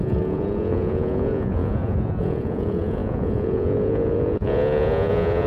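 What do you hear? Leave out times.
Small motorcycle engine running while riding, its pitch rising and falling with the throttle, over wind rush.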